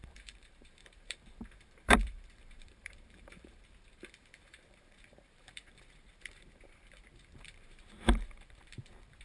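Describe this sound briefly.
Underwater sound from a camera on a spearfishing dive: a low rumble with scattered small clicks and crackles, broken by a few sharp knocks.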